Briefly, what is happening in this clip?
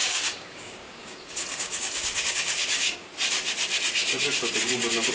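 Paintbrush scrubbing oil paint onto a stretched canvas in fast, even back-and-forth strokes, bristles rasping on the canvas.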